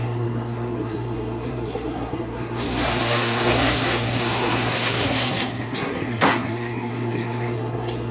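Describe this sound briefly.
Hand-eating from a stainless steel bowl: small clicks of fingers and food against the metal and mouth sounds over a steady low hum.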